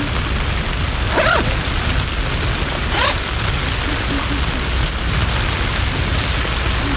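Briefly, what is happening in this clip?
Steady rain pattering on a tent's fabric, heard from inside the tent.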